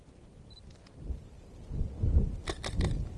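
Micro Four Thirds mirrorless camera's shutter firing several times in quick succession, a tight cluster of clicks about three seconds in, over a faint low rumble.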